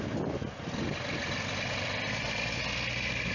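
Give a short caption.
A 2005 Kenworth T600 semi truck's Cummins ISX 14.9 L inline-six turbo diesel engine running steadily.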